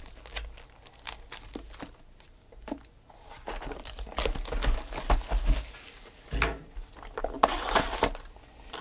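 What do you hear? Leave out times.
Cardboard boxes of 2016 Panini Select football cards being opened and their foil packs handled: irregular crinkling, rustling and tearing of wrappers and card stock, with small clicks and taps.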